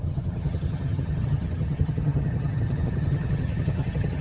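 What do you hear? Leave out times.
ATV engine idling steadily close by, a low even running sound with no revving.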